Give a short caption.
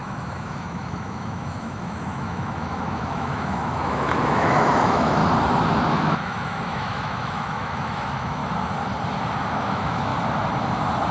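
Outdoor dawn ambience: a steady high-pitched insect chorus over a low rumble of distant road traffic.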